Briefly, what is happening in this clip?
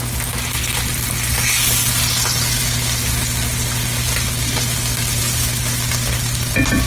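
Floured Spanish mackerel fillets frying in hot peanut oil in a nonstick skillet.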